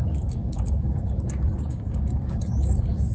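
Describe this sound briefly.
A cat chewing and lapping wet food from a plate: a steady run of small, quick wet clicks and smacks over a low, steady rumble.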